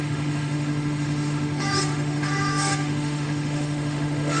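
Steady low drone of a diesel engine running at an even pace, with two short vehicle horn toots about two seconds in and another toot near the end.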